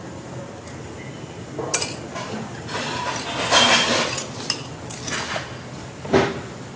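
Metal spoon clinking and scraping against a bowl as food is scooped: a few separate sharp clinks, with a longer, louder scrape about halfway through.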